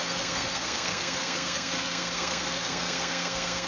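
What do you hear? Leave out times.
Truck-mounted high-pressure water-jet runway rubber and paint removal unit running steadily: the truck's engine and pump drone under a continuous hiss of water jets and vacuum recovery.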